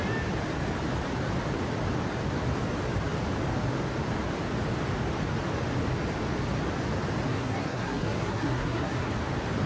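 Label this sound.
stream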